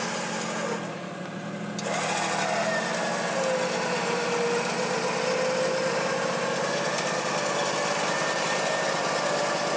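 Electric winch on the front of a Jeep Cherokee XJ whining under load as it drags the Jeep through deep mud, its pitch sagging and rising with the strain, over the steady running of the Jeep's engine.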